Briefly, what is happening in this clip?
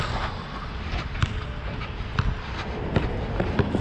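Nike True Grip basketball bouncing on the court.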